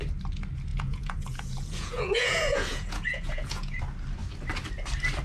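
Large dogs lapping carbonated water from a stainless steel bowl: a run of quick wet clicks and splashes. A short, louder vocal sound cuts in about two and a half seconds in.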